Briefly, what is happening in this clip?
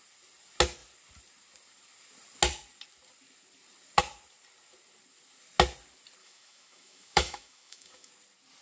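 Axe chopping into a wooden log.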